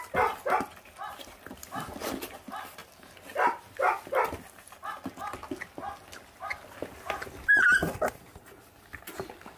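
Four-week-old puppies making short, repeated yips and growls while they chew raw meat on the bone, guarding the food from one another. One louder, higher yelp comes about eight seconds in.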